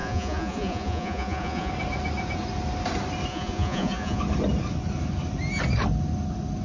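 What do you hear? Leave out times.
A Kawasaki C151 MRT train standing at a station platform.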